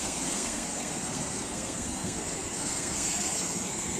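Rough sea surf: waves breaking and foaming water washing over shoreline rocks, a steady loud rush, with wind buffeting the microphone.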